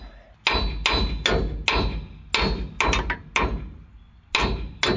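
Hammer blows on a truck's steel trailer hitch, about ten sharp metallic strikes at an uneven pace, knocking a stuck ball mount loose from the receiver.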